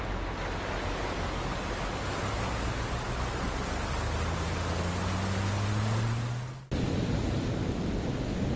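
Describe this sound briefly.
Muddy floodwater rushing and churning, heard in several shots that change abruptly.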